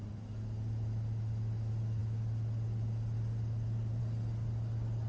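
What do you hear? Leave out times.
Interior of a 1970 Chevrolet 2500 pickup driving: a steady low engine hum with road and tyre noise.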